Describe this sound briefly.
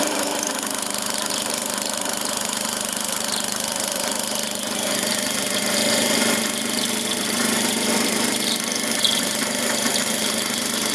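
D180-300V benchtop lathe running steadily, an end mill held in its chuck milling an aluminium round bar on a milling attachment. A few brief higher-pitched sounds stand out from the cut now and then.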